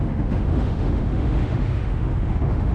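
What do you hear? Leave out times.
Steady wind rushing over a GoPro action camera's microphone on a moving car, with a constant low rumble underneath.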